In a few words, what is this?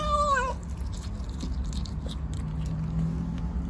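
kitten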